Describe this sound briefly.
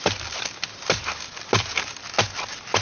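A long-handled digging tool repeatedly chopping into soil and dry bamboo leaves while digging out an underground bamboo shoot. There are about eight sharp strikes at a steady pace, with dry leaves and loose earth crackling in between.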